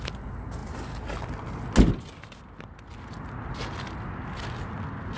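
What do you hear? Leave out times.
A steady whine in the Hummer H2's cabin.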